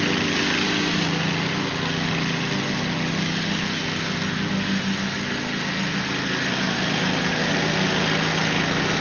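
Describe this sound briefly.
A PowerSmart 209cc single-cylinder four-stroke walk-behind mower engine running steadily under load, cutting thicker grass with side discharge.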